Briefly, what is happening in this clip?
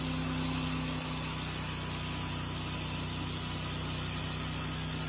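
Wood-Mizer LT30 Hydraulic band sawmill running, its band blade cutting through a red oak cant with a steady high hiss over the engine.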